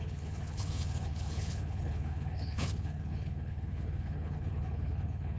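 Semi truck's diesel engine idling: a steady low hum. There is some light handling noise and a single sharp click about three seconds in.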